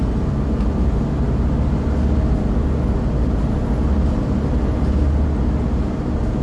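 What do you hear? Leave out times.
Volvo B7TL double-decker bus with a D7C diesel engine under way: a low engine rumble with a steady whine over it, the 'hoover' sound.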